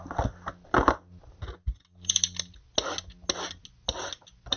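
Trading-card hobby boxes being handled and a utility knife cutting open their wrapping: a run of short, scratchy cuts and clicks, about eight in all, over a steady low hum.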